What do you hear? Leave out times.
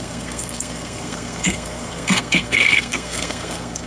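Samosas deep-frying in hot oil with a faint steady sizzle.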